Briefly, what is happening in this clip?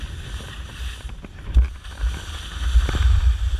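Wind buffeting a body-worn camera's microphone, with skis scraping over soft spring snow on a downhill run.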